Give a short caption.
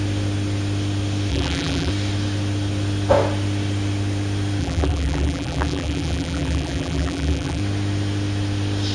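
Steady low electrical hum.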